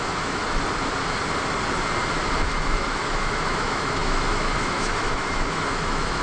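Steady rushing background noise with a low rumble that swells and fades, and no speech.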